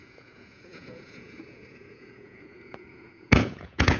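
Consumer aerial fireworks launching: after a few quiet seconds, two sharp bangs about half a second apart near the end, the second one doubled, as the shots leave their tubes.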